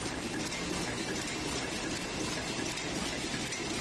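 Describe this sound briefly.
High-speed adhesive auto bagging machine running, a steady, dense mechanical clatter.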